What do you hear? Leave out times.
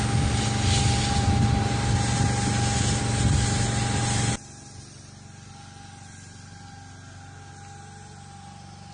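Pressure washer lance spraying plain water, a loud steady hiss over the machine's hum.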